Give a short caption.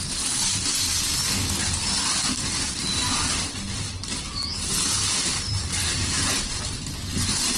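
Plastic packaging rustling and crinkling in irregular bursts as it is handled and pulled away.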